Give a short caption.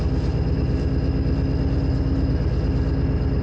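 Steady low drone inside an old diesel railcar under way: the engine running and the wheels rolling on the track.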